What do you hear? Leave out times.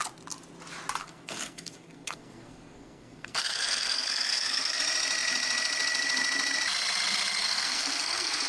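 Raw eggs being cracked one after another, a long run of sharp, irregular cracks and clicks.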